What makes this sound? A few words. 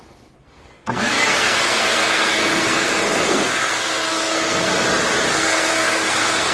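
leaf blower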